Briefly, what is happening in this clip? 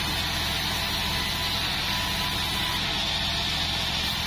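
Band sawmill running steadily with a low, even motor drone, its blade ripping lengthwise through a joar-wood (Senna siamea) beam with a continuous hiss.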